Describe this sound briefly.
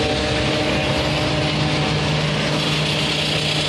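Loud, steady noise of a parked airliner and its ground-service equipment: an engine hum with a few steady tones over a rushing hiss.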